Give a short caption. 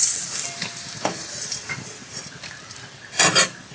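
Fried green-banana pieces lifted out of a kadai with a metal spatula.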